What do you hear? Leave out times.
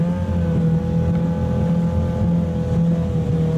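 Mercury Mark 28 two-stroke racing outboard running hard at high revs, pushing a small hydroplane at speed.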